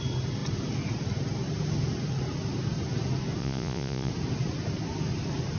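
A steady low background hum, even in level throughout, with a few faint high-pitched chirps near the start.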